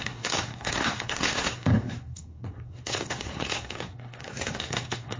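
Crinkly chip bag crackling as hands tug at its sealed top, then being snipped open with scissors in the second half.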